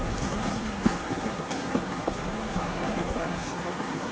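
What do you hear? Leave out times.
Hands working over a guinea pig cage: fleece liners and loose hay being brushed, pulled and shifted, with a dozen or so short clicks and knocks from handling the cage parts.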